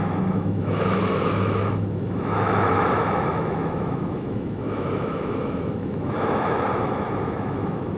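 A woman breathing slowly and softly while resting face down, with four long breaths heard about a second apart.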